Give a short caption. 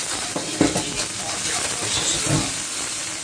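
Small fish and garlic frying in hot oil in a stainless-steel wok: a steady sizzle, with a metal ladle stirring and scraping the pan.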